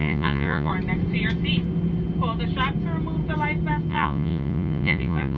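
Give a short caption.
Steady low drone inside the cabin of an Airbus A320 taxiing with its jet engines at idle, under a voice speaking throughout over the cabin speakers.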